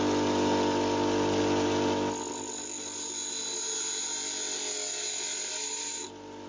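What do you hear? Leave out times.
Bench grinder switched on.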